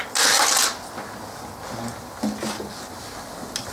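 Felt-tip marker drawing a line on a whiteboard: one short scratchy stroke about half a second in, then quiet room noise.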